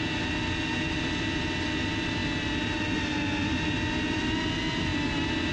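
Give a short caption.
FPV quadcopter's electric motors and propellers whining at a steady pitch, heard from the GoPro mounted on the drone.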